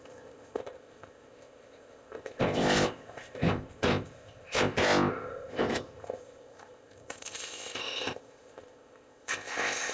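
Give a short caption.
Welder tack-welding steel square tubing.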